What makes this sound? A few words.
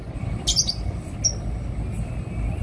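bird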